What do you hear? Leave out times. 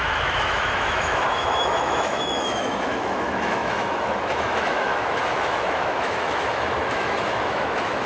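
Recorded sound of a full-size diesel locomotive passing with a train.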